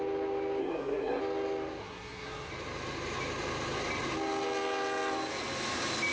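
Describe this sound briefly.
Nathan K5 five-chime air horns on diesel freight locomotives sounding a series of long and short blasts.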